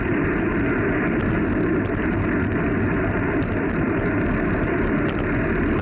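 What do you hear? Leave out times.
Steady rush of wind over the microphone of a camera riding on a moving bicycle, loud and even throughout with no breaks.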